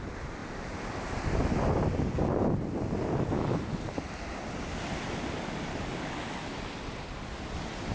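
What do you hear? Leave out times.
Ocean surf breaking and foam washing up over the sand.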